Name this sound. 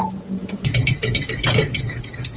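water pouring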